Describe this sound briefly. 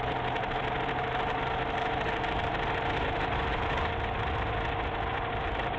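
Motorcycle engine running steadily while riding, its note holding nearly even throughout, over a steady rush of road and wind noise.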